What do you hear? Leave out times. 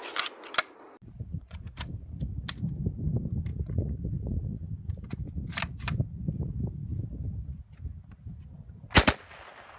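A WWII German MP-40 submachine gun, made in 1943 and chambered in 9mm, firing outdoors. Single shots alternate with three long full-auto bursts of rapid, evenly spaced shots. Between them come quiet gaps and a stretch of low rumbling noise.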